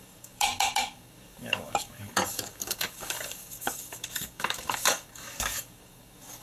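A measuring cup clinks sharply against a mixing bowl three times in quick succession, about half a second in. Scattered lighter clinks and rustling of the paper flour bag follow as the bag is folded shut and set aside.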